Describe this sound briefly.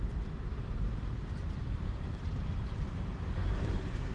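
Outdoor ambience of road traffic.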